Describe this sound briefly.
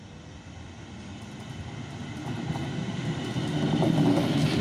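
Regional passenger train running along the platform track.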